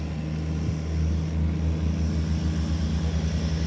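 Diesel engines of two Ghazi 480 tractors running hard under full load as they pull against each other, a steady low drone.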